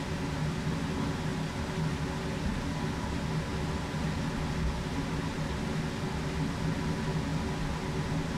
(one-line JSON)
{"title": "mill grain chute", "date": "2011-07-18 15:52:00", "description": "the ahja river resonating inside a wooden grain chute in a ruined mill on the old post road in põlvamaa, estonia. WLD, world listening day", "latitude": "58.01", "longitude": "26.92", "altitude": "92", "timezone": "Europe/Tallinn"}